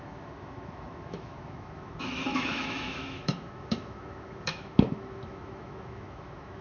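Stir-frying in an aluminium wok: a second-long burst of sizzling a little over one and a half seconds in, then four sharp knocks of the metal ladle against the wok.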